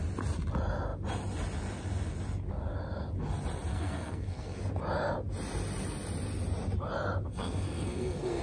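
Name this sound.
breathing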